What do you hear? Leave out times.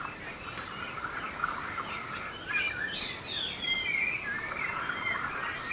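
Dawn chorus of many birds.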